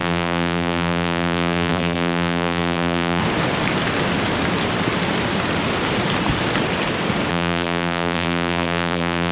Aywaille, Belgium - Ruins of the castle of Emblève
Gusts of wind in the ruins of the castle of Emblève in Aywaille, Belgium. It's winter, it's raining and some dead trees are creaking in the background.